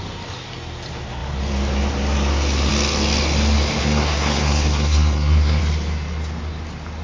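A motor vehicle's engine running with a low, steady hum and a hiss. Both grow louder through the middle of the stretch and ease off again toward the end.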